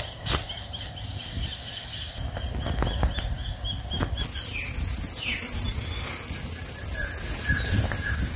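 Steady high-pitched drone of insects, which gets much louder about four seconds in.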